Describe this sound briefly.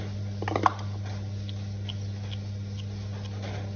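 A cat chewing its food: scattered small crunches and clicks.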